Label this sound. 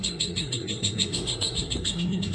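lovebird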